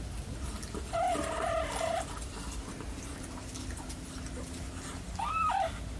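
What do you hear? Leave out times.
Newborn kittens mewing while they nurse: three thin, high-pitched mews.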